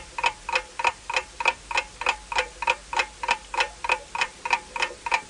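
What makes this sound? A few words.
clock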